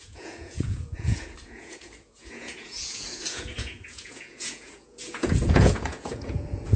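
Knocks and thumps of footsteps and a door being handled while walking through a doorway into a small room, with a louder, low thump about five seconds in.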